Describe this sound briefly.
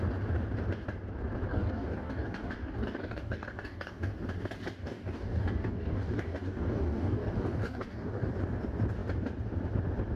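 VT614 diesel multiple unit running along the line, heard from aboard: a steady rumble with the wheels clicking over rail joints all through.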